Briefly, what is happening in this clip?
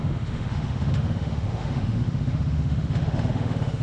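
A motor vehicle's engine running steadily throughout, with a low even drone.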